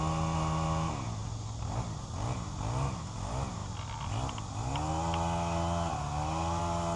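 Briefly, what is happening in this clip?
A small engine idling.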